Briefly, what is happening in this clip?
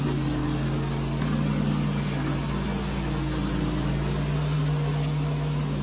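Band sawmill running steadily under load, its engine humming while the band blade cuts lengthwise through a walnut log.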